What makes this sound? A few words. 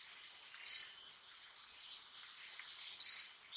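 bird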